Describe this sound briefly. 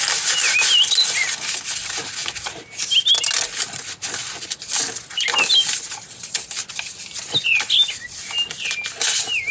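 Paper pages and envelopes of a handmade junk journal rustling and flapping as they are turned and handled, with small clicks of paper against paper. Small birds chirp repeatedly in the background.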